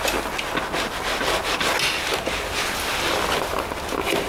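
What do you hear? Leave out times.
A gloved hand rubbing and handling parts on a stripped-down engine.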